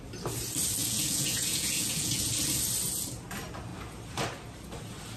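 Water running from a tap for about three seconds and then shut off, followed by a couple of light knocks.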